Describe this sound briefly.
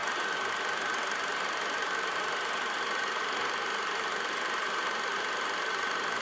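A steady mechanical running noise, like a small machine whirring without pause, with a constant high hum on top.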